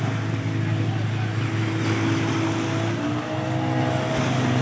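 Outboard motor of a small motorboat running on the water, a steady engine note whose pitch shifts about three seconds in, growing louder toward the end.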